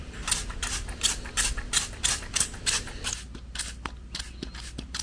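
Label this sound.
spray bottle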